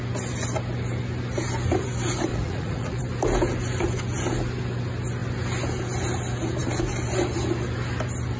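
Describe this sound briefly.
A hand rummaging inside a bagless vacuum cleaner's plastic dust bin, scraping and pulling out packed dirt and debris.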